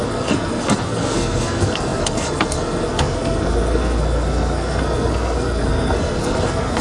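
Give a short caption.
Car driving on a rough mountain road, heard from inside the cabin.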